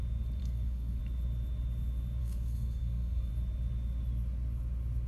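Steady low background rumble, with a faint high-pitched whine that stops about four seconds in and a few faint light ticks.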